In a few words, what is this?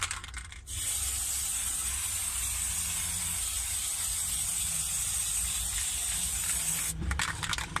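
spray can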